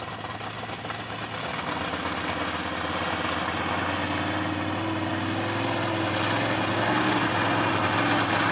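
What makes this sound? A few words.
truck engine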